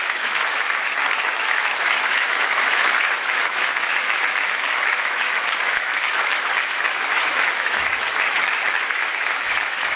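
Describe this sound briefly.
Audience applauding, a dense, even clapping that goes on without a break.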